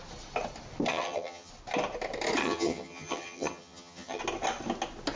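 Irregular hard clicks and knocks from a new cartridge oil filter and its cap being pushed and worked into the oil filter housing of a 2004 Mini Cooper by hand. The clicks come in a quicker run near the end.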